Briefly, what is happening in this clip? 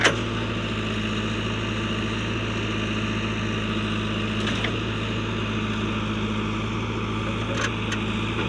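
JCB backhoe loader's diesel engine running steadily while the backhoe bucket digs through rocky soil.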